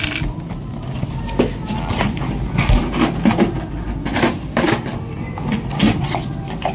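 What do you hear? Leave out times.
Cardboard boxes being handled and torn open, with repeated crinkling, rustling and small knocks, and a plastic tub being pulled out.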